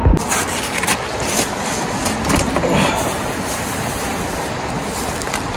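Plastic bag crinkling and rustling in short bursts as bread is handled, over a steady outdoor noise.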